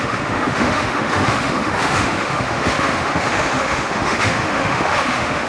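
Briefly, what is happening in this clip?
Passenger train running across a steel truss rail bridge: a steady rush of wheel and rail noise, with wind buffeting the microphone.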